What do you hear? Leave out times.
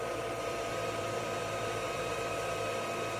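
Steady fan-like hum and hiss in a small room, with faint steady whining tones over it and no change in level.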